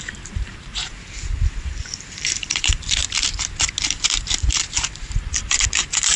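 Dry, charred corn husk crackling and tearing as it is peeled off a humita toasted on embers, in a quick, irregular run of crisp crackles starting about two and a half seconds in.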